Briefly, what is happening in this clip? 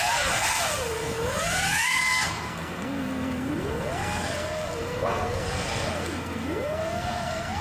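Quadcopter's four brushless motors and propellers whining in flight, the pitch sliding up and down with the throttle.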